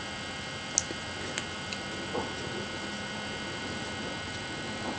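Steady electrical hum and hiss, with a sharp click about a second in and a couple of faint ticks after it.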